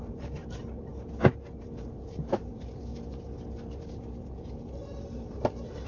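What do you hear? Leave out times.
Spatula knocking and scraping against a glass mixing bowl while stirring stiff cookie dough, in scattered sharp clicks.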